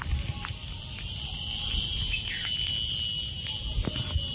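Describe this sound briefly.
Steady, shrill insect chorus holding two high pitches throughout, with scattered small crackles and sharp clicks.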